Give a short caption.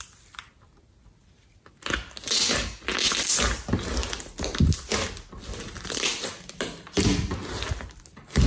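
Hands stretching, squeezing and poking a large glossy slime, making sticky squishing noises in irregular bursts with a few short pauses.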